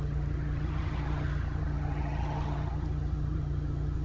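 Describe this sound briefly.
Mk7 Volkswagen GTI's turbocharged 2.0-litre four-cylinder idling steadily through its VWR Cup Edition exhaust, heard right at the tailpipe.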